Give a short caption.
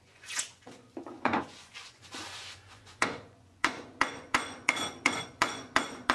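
Angle grinder cutting down the weld line of a microwave oven transformer's steel core to free the coils.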